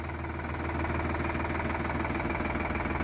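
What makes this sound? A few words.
tractor engine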